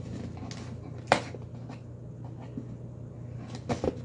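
Cardboard shipping box being handled and cut open with a knife: faint scraping and rustling, with one short sharp click about a second in, over a steady low hum.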